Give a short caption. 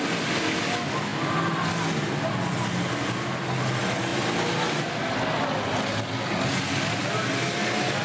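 Several demolition derby cars' engines running and revving together, the pitch rising and falling as the drivers accelerate and back off.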